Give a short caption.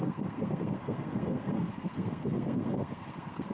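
Hydraulic pump motor of a box truck's lift gate running as the steel platform is raised, a faint steady whine under an uneven, gusty low rumble.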